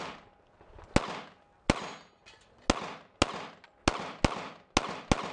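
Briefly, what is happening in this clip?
Pistol shots fired in quick strings during a practical shooting stage, about two dozen of them, each with a short echo. Steel targets clang and ring with a clear ping after several of the later hits.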